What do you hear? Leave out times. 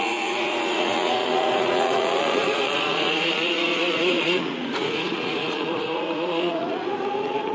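Go-kart engine running hard and revving up and down, its pitch falling and rising several times.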